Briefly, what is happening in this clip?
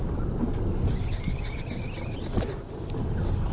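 Wind buffeting the microphone and water washing against a small boat's hull, a steady low rumble.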